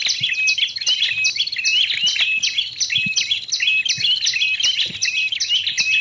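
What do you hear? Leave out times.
Bird lure recording of prenjak lumut combined with red-headed prenjak calls.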